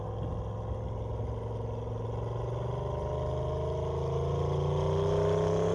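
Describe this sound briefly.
A 6.0-litre LS V8 pickup accelerating hard, heard from inside the cab.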